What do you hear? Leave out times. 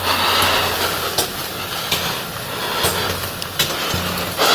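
A person breathing.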